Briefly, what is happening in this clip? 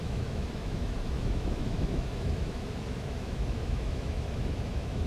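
Water pouring over a dam spillway and crashing onto rocks into the river below: a steady, loud rush with a heavy low rumble, unchanging throughout.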